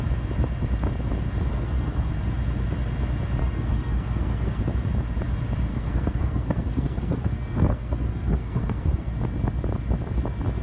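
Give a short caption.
Ferry's diesel engine running under way, heard inside the passenger cabin as a steady low drone with faint steady hum tones above it. Late on there is a single short knock.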